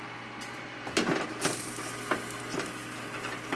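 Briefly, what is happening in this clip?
Wire-mesh air-fryer tray loaded with green beans being handled and slid into an air fryer oven.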